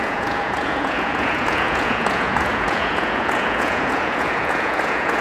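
Steady applause, many hands clapping at once in a reverberant sports hall.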